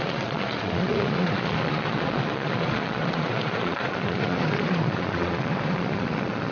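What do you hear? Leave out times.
A vehicle rolling slowly across an asphalt parking lot.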